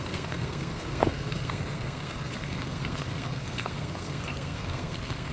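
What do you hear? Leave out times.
Water at a strong rolling boil in a stainless steel camp cup on a small wood-burning stove: a faint steady bubbling hiss with scattered small pops.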